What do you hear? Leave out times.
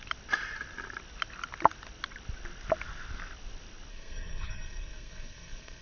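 Water sloshing and gurgling around an action camera held at the river's surface and dipped under it, with scattered sharp knocks and splashes against the housing.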